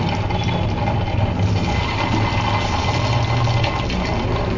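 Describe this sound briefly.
Batter being ladled into the hot oiled wells of a kuzhi paniyaram pan, the oil sizzling steadily as the wells fill.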